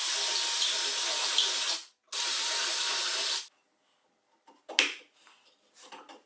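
Wood scraping on wood: the plywood fence-locking block is slid twice along a rail with a steady hissing scrape, once for almost two seconds and once for just over a second, each starting and stopping sharply. Two light knocks follow as it is set in place.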